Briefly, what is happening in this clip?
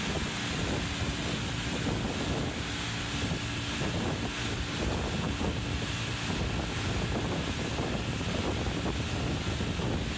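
Boat engine running at speed, with water rushing and splashing against the hull and wind buffeting the microphone.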